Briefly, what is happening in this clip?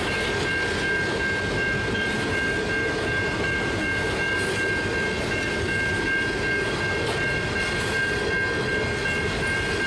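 Grain hopper wagons rolling past over the rails: a steady rumble with the clatter of wheels and occasional clunks. A steady high ringing runs throughout, the level-crossing bell sounding while the lights flash.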